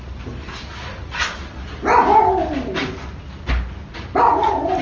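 Dog barking: two drawn-out barks that fall in pitch, one about two seconds in and another near the end.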